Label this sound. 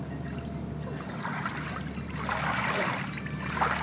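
water splashing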